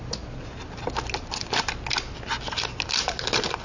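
Irregular small clicks and rattles of hard plastic toys and a plastic capsule knocking against each other and against water beads as hands handle them, starting about a second in and growing busier, loudest a little past three seconds in.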